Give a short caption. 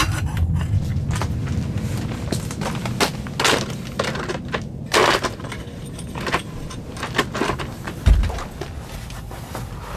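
Montero bamboo four-fold camp table being unfolded and set up: wooden slats knocking together and its metal legs and hinge latches clicking into place, many sharp clacks scattered throughout, over a steady low rumble.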